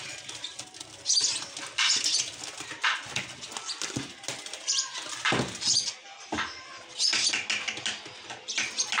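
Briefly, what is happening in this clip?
Lovebird chicks calling.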